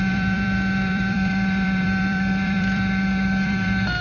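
MakeID Q1 thermal label printer running as it prints a label: a faint, steady motor hum at one constant pitch, stopping abruptly as the label finishes.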